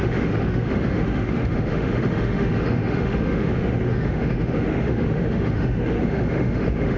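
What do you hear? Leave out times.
Steady engine and airflow noise inside an airliner cabin during the climb: a constant low rumble with a faint, steady high whine above it.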